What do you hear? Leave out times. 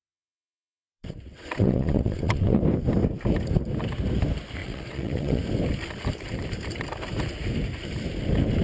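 Mountain bike being ridden over a rocky dirt trail, heard from the bike-mounted camera: a loud wind rumble on the microphone with constant rattles and knocks as the bike goes over bumps.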